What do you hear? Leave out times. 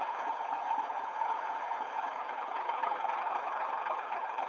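Bachmann Class 37 model locomotive's factory DCC sound decoder playing a Class 37 diesel engine running, through a pair of small 20x20x7 speakers. The sound is steady and thin.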